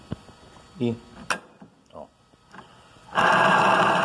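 A steel conveyor roller's spring-loaded axle is pressed in by hand, with a sharp click about one and a half seconds in as it snaps into place. It is followed near the end by a loud, steady rushing noise lasting about a second.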